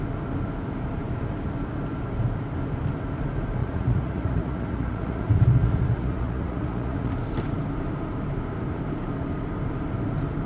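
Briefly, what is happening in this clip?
Road noise heard from inside a moving car's cabin: a steady low rumble of engine and tyres at city speed, with a few short low thumps.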